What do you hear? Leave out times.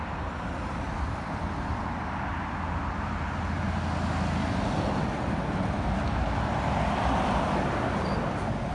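Heavy lorries and other traffic passing on a dual carriageway: diesel engines and tyre noise in a steady stream.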